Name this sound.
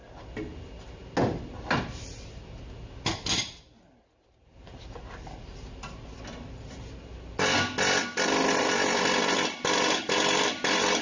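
air hammer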